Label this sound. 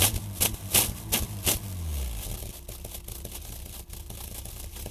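truck exhaust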